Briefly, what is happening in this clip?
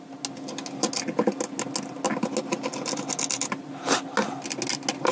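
Irregular clicks, taps and knocks as the telescope kit's tube and parts are handled, turned and fitted together by hand.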